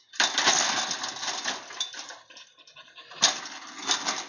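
Chain-link fence rattling and jangling as an American Staffordshire terrier jumps up against it: a long stretch of rattling starting about half a second in, then a sharp second bout about three and a half seconds in.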